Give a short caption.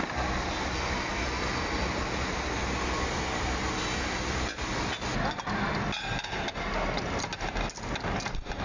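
Factory machinery running steadily while pressure cooker parts are made.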